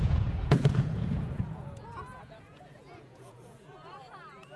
Lidzbark Warmiński, Bishops Castle, Battle - Napoleon's battle (part 2)
The biggest battle of Napoleon's east campaigne which took place in Warmia region (former East Preussia).